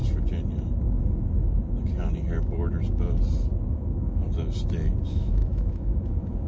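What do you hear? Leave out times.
Steady low rumble of road noise inside a moving car's cabin while it drives along at an even speed.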